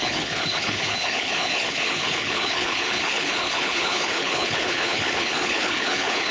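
OO-gauge model trains running on a layout. There is a steady whirr of motors and wheels on the track, mixed with engine sounds from the locomotives' DCC sound decoders.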